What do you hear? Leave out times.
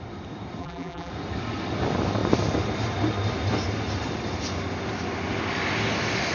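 Korail diesel locomotive pulling a Saemaeul-ho passenger train into the platform and slowing to stop.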